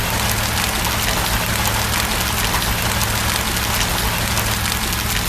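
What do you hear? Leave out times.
Steady rain falling, a dense even hiss thick with the ticks of individual drops striking, over a steady low hum.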